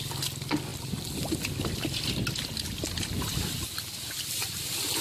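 Wet mud and shallow muddy water being worked by hands and feet: squelching and sloshing, with scattered short splats, two of them louder near the start.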